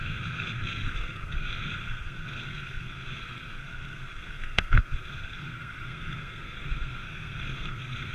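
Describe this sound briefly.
Steady wind and riding noise on a camera moving along a street.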